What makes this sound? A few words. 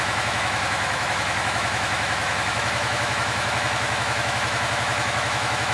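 motorcycle engine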